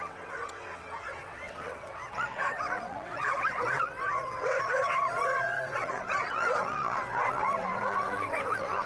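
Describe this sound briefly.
A chorus of many harnessed sled dogs barking and yelping over one another without a break.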